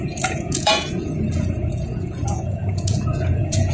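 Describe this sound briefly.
Loose crushed gravel clattering and crunching as children move about on a stone pile, with scattered sharp clicks of stone on stone.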